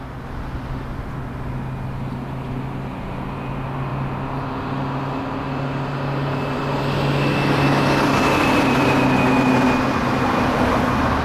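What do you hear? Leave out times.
Road traffic: vehicles passing one after another on a nearby road, each swelling and fading, over a steady low hum.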